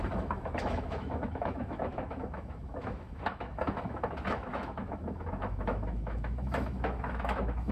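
Safari ride vehicle driving along a rough track: a steady low engine and road rumble under dense, irregular knocking and rattling of the truck as it bounces.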